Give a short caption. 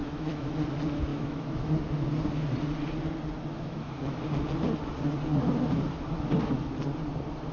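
Wild honeybees buzzing as a swarm around a nest being cut for honey, a continuous hum that swells and eases.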